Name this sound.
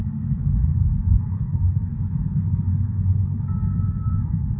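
truck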